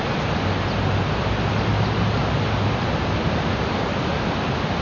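Steady, even rushing noise outdoors, with no separate sounds standing out.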